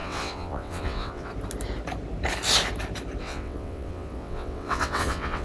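Pages of a hardcover book being turned: a few faint papery rustles, the loudest about two and a half seconds in.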